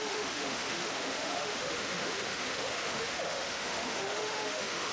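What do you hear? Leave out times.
Small rock waterfall splashing steadily, an even rushing of falling water, with indistinct voices of people in the background.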